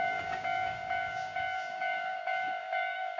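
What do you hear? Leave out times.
Japanese railway level-crossing warning bell ringing in a quick, even, repeating ding.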